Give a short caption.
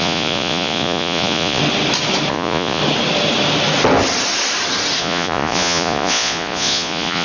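Béché 30-ton counterblow hammer forging a hot workpiece.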